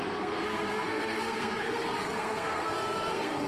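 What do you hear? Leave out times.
A field of modlite dirt-track race cars racing together, several engines running at once with their overlapping pitches slowly rising and falling as the cars circle the oval.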